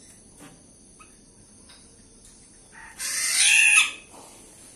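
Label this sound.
rooster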